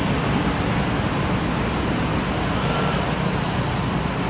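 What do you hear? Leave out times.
Steady outdoor background noise, a low even rumble with a constant thin high-pitched tone over it.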